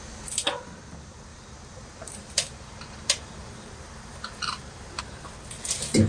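Floor jack being pumped and a rear differential shifting on it: irregular metallic clicks and clacks, with a heavier clunk about five and a half seconds in.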